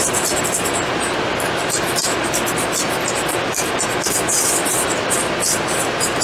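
Soft scrubbing of a paper wipe across a graphics card's circuit board as it is cleaned with isopropyl alcohol. A quick run of short rubbing strokes comes just after the start, then irregular single rubs.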